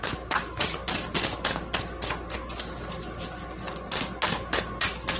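A deck of tarot cards being shuffled by hand: an irregular run of sharp card snaps, about three or four a second.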